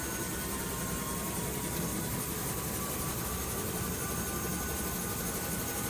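Helicopter engine and rotor running on the ground, heard from inside the cabin: a loud, steady drone with a faint high whine.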